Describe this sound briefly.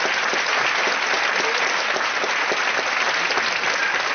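Audience applauding in a concert hall: dense, steady clapping that starts as the choir's final chord cuts off.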